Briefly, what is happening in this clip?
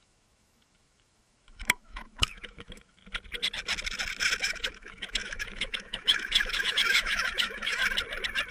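Rushing water and rattling at an underwater trolling camera as a salmon takes the spoon and thrashes on the line.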